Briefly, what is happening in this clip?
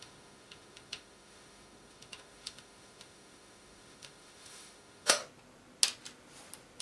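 Scattered light clicks and ticks from handling the opened cassette deck of a Sony CFS-F10 boombox.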